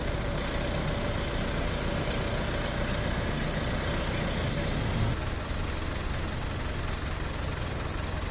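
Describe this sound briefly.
Mitsubishi Fuso Canter Guts truck engine being started with the key: a short beep and clicks.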